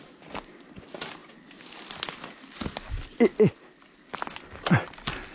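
Footsteps through dry grass and brush, with faint crackles and rustles of twigs underfoot. A man calls "hey, hey" about three and a half seconds in, and there is another short call near the end.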